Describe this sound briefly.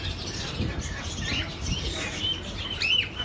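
Caged Java sparrows chirping: many short, overlapping chirps and calls, over a steady low hum.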